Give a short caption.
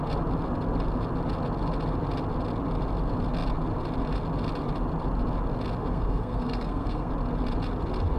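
Steady road and tyre rumble with engine hum inside a car cabin, driving at about 50 km/h.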